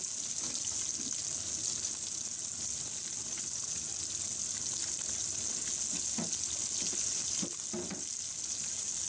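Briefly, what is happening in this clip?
Black sea bream bones and trimmings frying in hot oil in a frying pan: a steady, high sizzle of bubbling oil.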